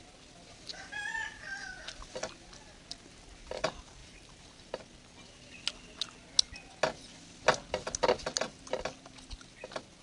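A rooster crows once, an arched call of about a second, starting about half a second in. Then a run of short sharp clicks and smacks from eating by hand, with chewing and fingers working rice on a brass plate. The loudest of these come near the end.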